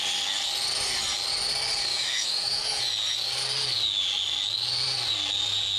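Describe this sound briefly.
A handheld power tool used for hoof trimming runs without a break.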